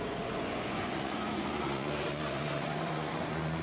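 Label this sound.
vehicle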